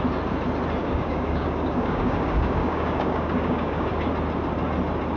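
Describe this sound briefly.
A vehicle engine running with a steady low rumble under a constant noisy haze.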